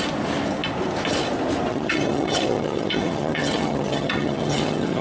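Metal rod scraping and clinking in a sewer manhole as a drainage worker works it up and down to clear the blockage, in short uneven strokes about twice a second.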